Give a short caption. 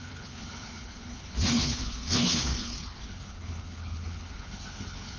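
Honda Valkyrie's 1520 cc flat-six engine idling steadily while its six carburetors are being synchronised.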